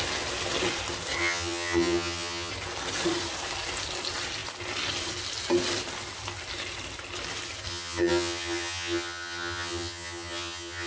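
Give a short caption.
Kadai chicken gravy sizzling faintly in a nonstick kadai while a wooden spatula stirs it, the spatula knocking sharply against the pan now and then.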